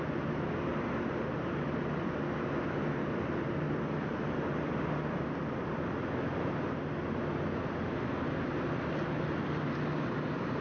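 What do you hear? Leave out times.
Kenworth W900 semi truck's diesel engine idling, a loud, steady drone with an even hum that does not change.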